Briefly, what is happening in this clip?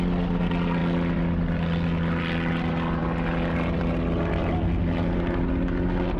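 Battle reenactment ambience dominated by propeller-driven warplane engines droning overhead. The engine notes shift up and down in pitch as the planes pass, over a heavy low rumble with scattered sharp cracks.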